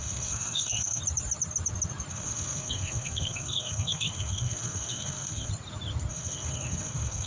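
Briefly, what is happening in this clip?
Insects droning steadily at a high pitch, with birds chirping in short scattered runs.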